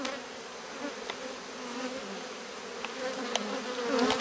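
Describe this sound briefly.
Steady buzzing hum of a dense mass of honeybees clustered over the front of a hive, with a few brief knocks.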